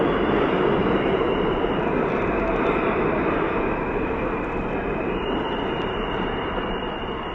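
Subway train running into a station alongside the platform: a loud, steady rumble of wheels on rail that slowly eases as the train slows. A faint high whine runs over it and steps up in pitch about five seconds in.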